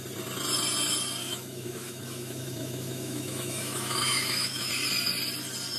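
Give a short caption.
Bandsaw running with a steady hum while its blade cuts tight curves through a block of wood, the cutting coming in repeated spurts of noise as the block is pushed and turned.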